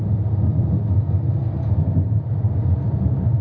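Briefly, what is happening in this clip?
Tram running on steel rails, heard from inside the car.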